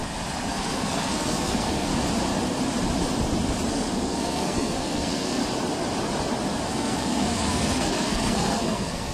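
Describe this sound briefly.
Freight train of open-top coal wagons rolling past close by: a steady, loud rumble of wheels on the rails that swells and dips slightly as the wagons go by.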